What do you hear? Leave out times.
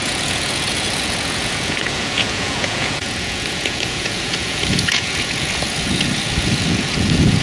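A cyclocross bicycle ridden and carried across grass.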